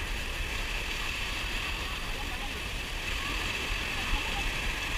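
Steady surf washing onto a sandy beach, with wind rumbling on the microphone and faint distant voices.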